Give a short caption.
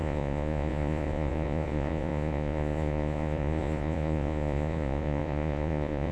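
Engine and running noise of a MAN NG313 articulated city bus heard from inside the passenger cabin, a steady low hum.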